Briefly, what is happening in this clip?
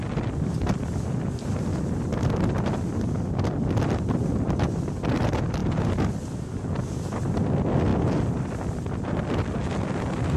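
Wind buffeting the microphone aboard a motorboat running fast across open sea, at about 26 mph, with a steady rush of engine and water noise beneath and frequent short gusty thumps.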